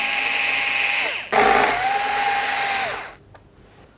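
Small electric screwdriver running twice, about a second and a half each time, backing out the screws that hold the pod's base plate; each run holds a steady pitch and winds down as it stops.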